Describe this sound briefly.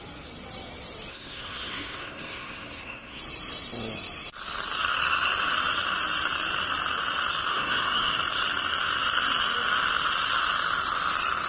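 Ultrasonic dental scaler running, a steady high whine with the hiss of its water spray and the suction, while scaling tartar off the teeth.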